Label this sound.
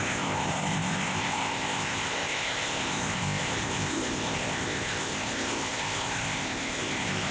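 bottle washing machine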